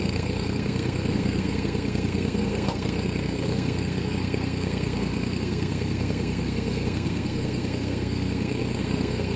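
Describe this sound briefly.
1981 Ford 555 backhoe's engine running steadily at the operator's seat while the boom and ditching bucket are worked through the soil.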